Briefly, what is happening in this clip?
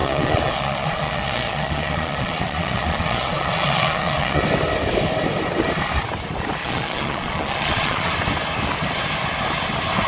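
Twin-engine jet airliner's engines running at idle on the ground after pushback: a steady roar with a high whine over it.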